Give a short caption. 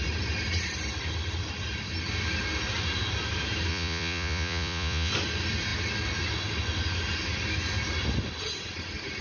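Loaded ethanol tank cars of a freight train rolling past close by: a steady low rumble of steel wheels on rail, with clicks over the rail joints and thin wheel squeal at times.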